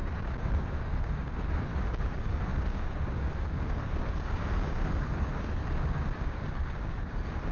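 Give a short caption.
A car driving at steady speed: continuous engine and road noise, with tyre noise from the wet road surface.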